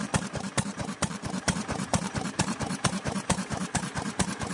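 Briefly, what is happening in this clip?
Sekiya 'Best' single-cylinder stationary oil engine (hatsudoki) running steadily, its exhaust beating in an even rhythm.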